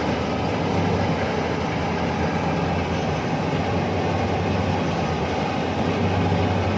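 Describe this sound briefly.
Iseki HC80P rice combine harvester running while it cuts and threshes rice: a steady, continuous machine noise with a low engine hum underneath.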